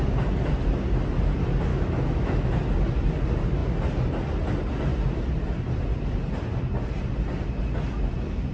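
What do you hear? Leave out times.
New York City Subway R142-family (4) train pulling into an elevated station on steel track.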